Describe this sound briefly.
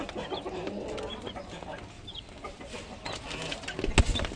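Young chickens clucking and calling while they peck at chopped greens, with quick pecking taps throughout.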